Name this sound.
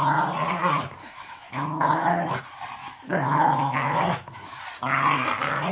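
dog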